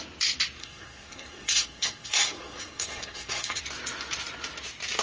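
Torx screwdriver undoing small screws in an airsoft rifle's plastic pistol grip: a few scattered light clicks, the sharpest about two seconds in, then faint ticking and handling.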